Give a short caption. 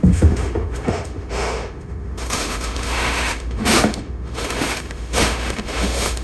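Tissue paper and wrapping rustling and crinkling as a boot box is opened and a boot unwrapped, in short repeated strokes.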